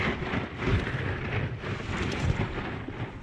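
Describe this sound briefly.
Wind rumbling and buffeting on the microphone, with knocks and thumps as a cooler is turned around and opened in a small metal jon boat.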